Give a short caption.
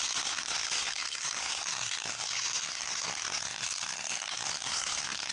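Ground fountain firework spraying sparks.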